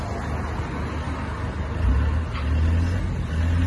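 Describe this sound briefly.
Road traffic driving through an intersection.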